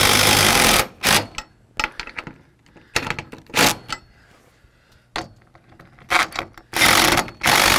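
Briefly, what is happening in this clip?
Cordless impact driver with a half-inch hex-head bit driving lag screws into the shed's wooden wall to hang a barn-door track.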